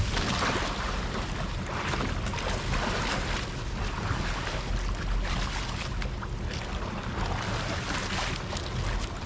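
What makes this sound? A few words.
wind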